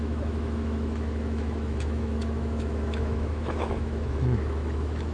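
A person eating: a string of small, sharp chewing and lip-smacking clicks at irregular intervals, over a steady low hum.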